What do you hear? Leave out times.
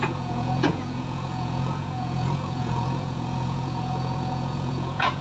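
JCB 3DX backhoe loader's diesel engine running steadily as the backhoe arm digs and lifts a bucket of soil, with a few sharp knocks from the working arm and bucket.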